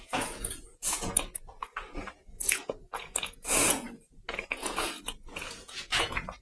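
A person chewing a mouthful of soft lemon sponge dumpling, picked up close by a clip-on microphone: irregular short mouth noises.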